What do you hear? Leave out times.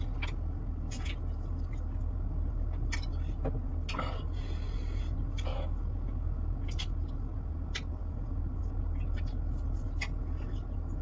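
Close-miked eating sounds: scattered mouth clicks, lip smacks and chewing as fish soup is eaten with the fingers, with a few brief slurp-like noises, over a steady low hum.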